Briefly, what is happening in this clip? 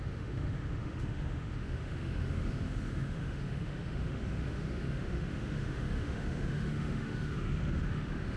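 City street traffic ambience: a steady rumble of passing motor vehicles.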